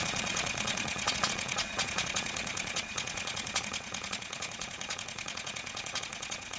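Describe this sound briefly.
A small nitro RC car glow engine running on a cold start, its idle screw just raised, slowly getting quieter. The owner suspects trouble with the fuel feed or the glow plug.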